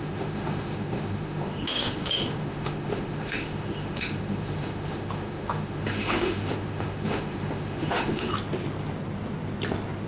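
Close-up eating sounds from hand-eating rice: scattered sharp, wet mouth clicks and smacks while chewing, the two loudest about one and a half seconds in, and a softer squishing rustle of fingers working rice on a steel plate about six and a half seconds in.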